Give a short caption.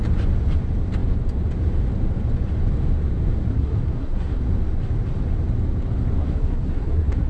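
Interior cab noise of a Mercedes Actros truck cruising on a motorway: a steady, low drone of the diesel engine and road noise that holds constant throughout.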